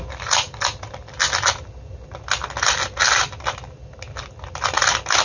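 Plastic clicking of a MoFang Jiaoshi MF2S 2x2 speed cube being turned fast during a solve, in quick bursts of turns with short pauses between them.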